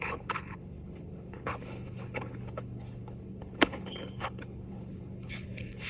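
Handling noise from a phone being moved and set in place: scattered rustles and light taps, with one sharp click about three and a half seconds in, over a steady low hum.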